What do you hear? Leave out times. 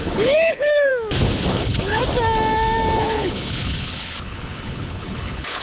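Wind rushing over the helmet-mounted microphone and skis sliding on snow during a fast ski descent. Two loud wordless whoops from a skier cut through it.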